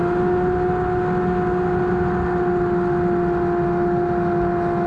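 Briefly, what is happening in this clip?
AtomRC Dolphin FPV plane's brushless electric motor and propeller whining steadily in flight. Its pitch steps up and down slightly a few times as the throttle changes, over a rush of wind on the onboard camera.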